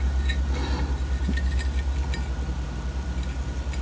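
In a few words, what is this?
lighter insert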